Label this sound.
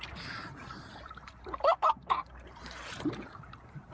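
elephant seal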